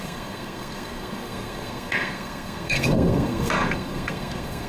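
Knife blade knocking on a wooden cutting board while slits are cut into a raw chicken drumstick to let the marinade in: about five sharp taps in the second half, with a few low thuds among them.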